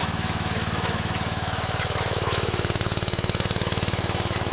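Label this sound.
tractor engine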